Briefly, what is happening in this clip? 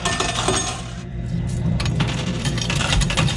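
Quarters dropping one after another into an arcade coin pusher, clinking onto the coin-covered shelves in quick clusters with two short lulls, over a steady low machine hum.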